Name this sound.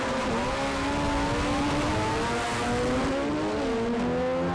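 race car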